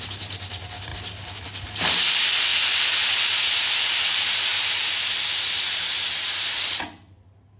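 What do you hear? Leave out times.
Pressure cooker venting steam. A soft hiss grows slowly louder.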